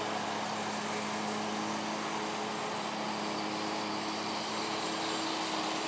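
Battery-powered electric motor and propeller of a foam RC airplane humming steadily in flight, a constant drone over a steady hiss.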